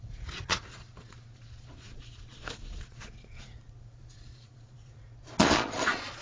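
A wrench working on the negative post clamp of an AGM battery: scattered light metal clicks and taps, then a louder clatter lasting under a second about five and a half seconds in. A steady low hum sits underneath.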